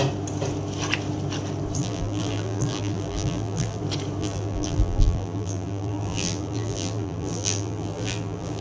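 A bare hand squeezing and turning moist pounded banana stem in a stainless steel bowl, giving faint, irregular squishing and crackling, over a low steady hum.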